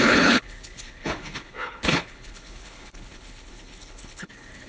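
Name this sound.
tap water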